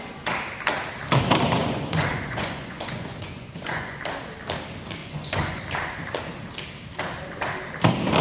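Tinikling poles knocked together and tapped on their base poles in a steady beat, about three knocks a second, with feet landing on a wooden gym floor between the poles.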